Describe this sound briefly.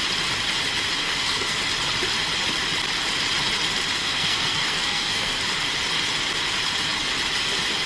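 Steady rush of a rocky mountain stream pouring over riffles and small cascades.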